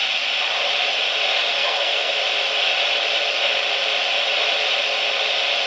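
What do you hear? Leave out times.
Lionel O-gauge Hiawatha model steam locomotive moving slowly along three-rail track: a steady hissing whir with no clear beat.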